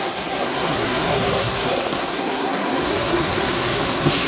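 Steady machinery hum with several steady tones inside a broken-down, stopped dark ride, and a single knock about four seconds in.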